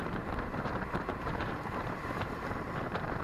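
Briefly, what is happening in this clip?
Wind rushing over the microphone of a camera on a road bike riding at speed, a steady roar with no letup.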